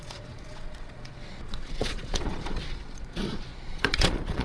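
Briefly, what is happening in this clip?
Knife chopping roasted lamb on a cutting board.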